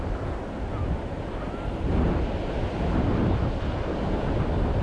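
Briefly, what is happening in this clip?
Sea waves washing onto a beach, with wind buffeting the microphone as a low rumble.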